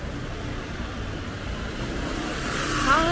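Night street ambience: a steady low rumble of traffic under a general city hubbub. A person's voice is heard briefly near the end.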